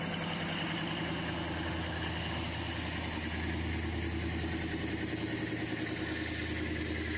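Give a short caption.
DE 24000-class diesel-electric locomotive DE 24414 running as it hauls a freight train past, its engine getting louder as it comes closer.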